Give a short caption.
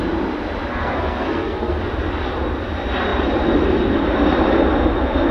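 Boeing 767-300ER airliner taking off, its twin jet engines at takeoff thrust with a thin steady whine over the noise.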